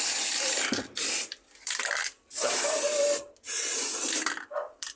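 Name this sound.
spray paint can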